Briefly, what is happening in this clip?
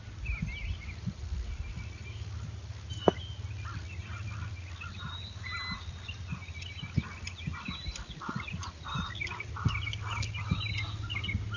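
Outdoor ambience of small birds chirping and twittering.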